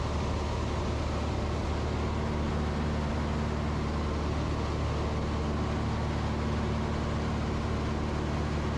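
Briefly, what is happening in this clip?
Cessna 162 Skycatcher's four-cylinder Continental O-200 engine and propeller running steadily in flight, heard inside the small cockpit as a constant drone.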